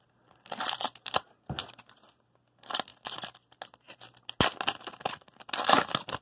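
Wrapper of a 2019-20 Tim Hortons hockey card pack torn open and crinkled by hand, in a series of short rips and crackles with one sharp snap about halfway through.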